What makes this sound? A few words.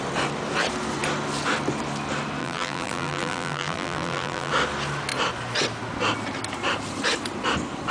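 dog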